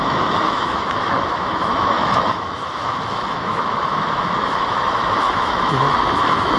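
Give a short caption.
Wind noise on the microphone over the wash of sea waves: a steady hiss with low gusts that swell and fade several times.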